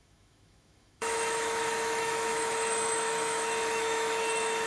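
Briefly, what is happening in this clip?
A hand-held rotary tool with a small burr grinding into a metal sword pommel.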